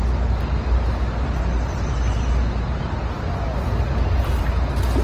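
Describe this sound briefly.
Steady rushing noise of a river with rapids upstream, under a constant low rumble.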